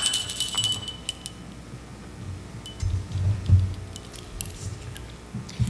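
Small bells ringing, their high, clear ring fading away over the first second and a half, with a click at the start; afterwards only faint low thumps and light clicks.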